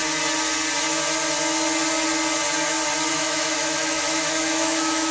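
DJI Mini 2 quadcopter flying on its stock DJI propellers, held at a steady altitude. Its motors and props give an even, unchanging whine of several steady tones over a hiss.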